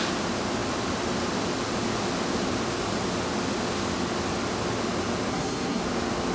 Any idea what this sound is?
Soundscapes > Urban
aeolian harp 20250906 1614
Part of my "Aeolian Harp" pack. An interior domestic soundscape, with an aeolian harp playing in the wind. The aeolian harp sits in a windowsill with the breeze coming in through the window. The aeolian harp is a prototype that I have made. It's constructed of maple plywood and mahogany, and has nylon strings tuned in unison to G3. This has been edited, with various cuts crossfaded due to wind noise that I had not accounted for. Featuring:
wind in trees outside, rustling bushes and leaves
sounds of human activity inside and outside, including shuffling of drawing pencils in a case
metallic chimes being rattled inside
a dog walker, barking dog, pedestrians passing engaged in conversation
a far-off siren
passing cars
Recorder: Sony PCM-D50, 90-degree mic pattern, no wind sleeve.
aeolian, aeolian-harp, wind-harp